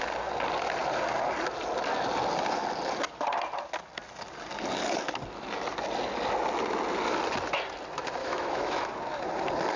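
Skateboard wheels rolling over rough concrete with a continuous grinding rumble, broken by sharp clacks of boards hitting the ground several times.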